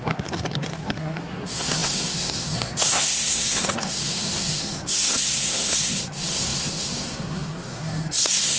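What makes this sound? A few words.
palette knife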